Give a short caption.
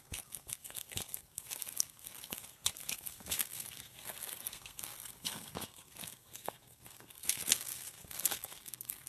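Lambs and goats tearing at and chewing long grass at close range: a dense, continuous crackle of rustling, ripping stalks and crunching.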